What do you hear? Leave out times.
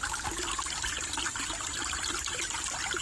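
Small, shallow woodland stream trickling, bubbling and gurgling over and between rocks.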